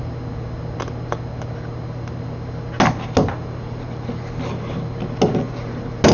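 A few separate sharp clicks and knocks from small tools and phone parts being handled on a repair bench, the loudest near the end, over a steady low hum.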